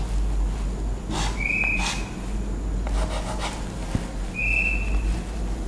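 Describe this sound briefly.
Chalk being drawn on a blackboard.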